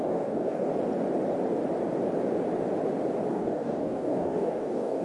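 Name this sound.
wind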